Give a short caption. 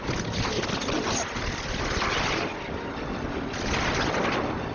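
Car-chase sound mix: speeding cars with engines and rushing road and wind noise.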